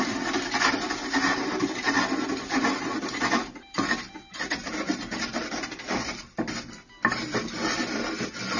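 A chisel scraping and cutting a wooden log spinning on a lathe, turning the shell of a madal drum: a continuous rough scraping noise, broken by a few short pauses about three and a half and six and a half seconds in.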